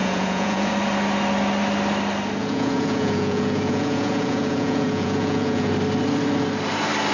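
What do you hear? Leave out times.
SAME Titan 190 tractor's air-cooled V8 diesel running steadily under load while it pulls a plough through the soil.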